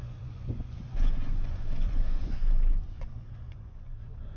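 Doppelmayr detachable eight-seater chairlift running on its haul rope, with a steady low hum. A loud low rumble lasts about two seconds, as the chair passes the first tower's sheave train.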